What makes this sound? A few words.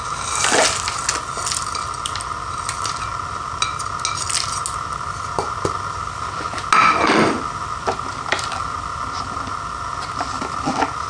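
plastic packet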